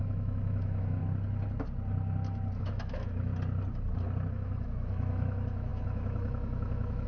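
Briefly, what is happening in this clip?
Skid steer loader's engine running steadily as the machine is driven onto a trailer.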